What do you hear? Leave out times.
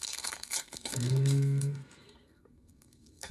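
Crinkling and tearing of plastic and foil packaging: a Pokémon card being slipped into a plastic sleeve and a foil booster pack being handled and torn open.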